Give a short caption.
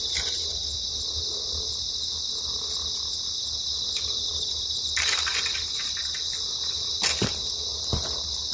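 Steady high-pitched chorus of insects, with a few short rustles and knocks on top.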